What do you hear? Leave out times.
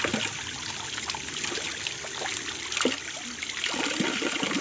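A small forest stream running and trickling, with irregular splashes as hands scoop water from it and pour it over the arms.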